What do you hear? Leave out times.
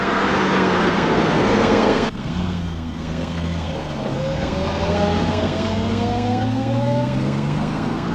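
Car driving.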